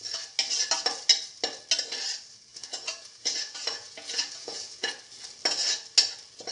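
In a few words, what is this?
stirring pan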